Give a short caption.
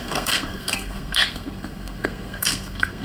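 Close-up chewing and biting of skewered octopus eggs.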